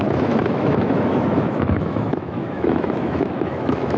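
Fireworks display going off: a dense, continuous run of bangs and crackling bursts in quick succession.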